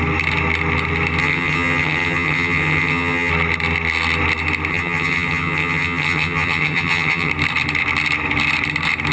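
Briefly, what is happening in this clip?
A tricopter's electric motors and propellers buzzing loudly and steadily, heard from the craft's own onboard camera, with the pitch wavering slightly as the throttle changes.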